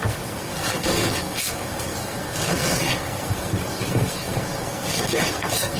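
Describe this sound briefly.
Kitchen knife cutting burdock root into angled chunks on a wooden cutting board: irregular sharp knocks of the blade striking the board, sometimes one at a time and sometimes in quick clusters of two or three.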